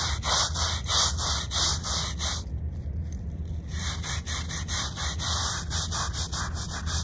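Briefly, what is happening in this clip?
Stiff hand brush scrubbing the face of a stone headstone in quick, rhythmic back-and-forth strokes.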